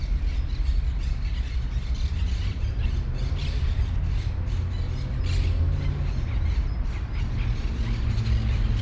Parakeets - Perruches in the Forest Park, Brussels
Vorst, Belgium, 5 October 2010, 18:03